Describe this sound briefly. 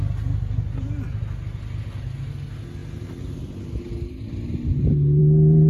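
Toyota Fortuner SUV engine running with a low rumble.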